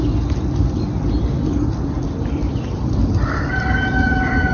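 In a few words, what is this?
rooster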